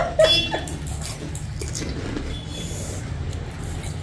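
Panipuri being eaten: faint crunching and chewing of the crisp puri shells over a steady low background hum, with a brief vocal sound just at the start.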